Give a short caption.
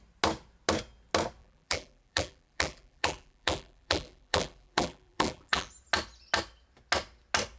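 Hammer driving nails into log roof poles.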